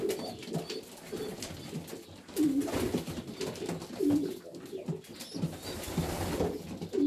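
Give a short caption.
Domestic pigeons cooing over and over in a small loft, the low calls overlapping from several birds, with scattered sharp taps among them.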